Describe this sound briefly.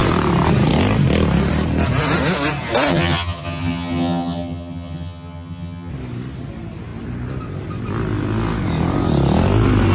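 Off-road dirt bike engines revving hard under load up a steep dirt hill climb, the note rising and falling with the throttle.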